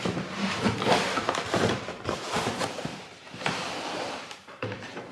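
A cardboard shipping parcel being opened by hand, with rustling and scraping of cardboard and packaging and scattered sharp knocks.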